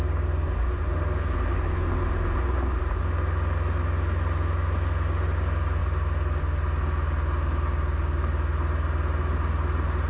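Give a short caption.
Stock quad-tip exhaust of a 2021 Subaru WRX STI with its turbocharged 2.5-litre flat-four boxer engine, rumbling steadily as the car stands.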